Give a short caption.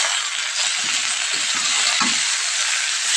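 Water spinach (kangkung) going into a hot wok of fried garlic, shallot and chili.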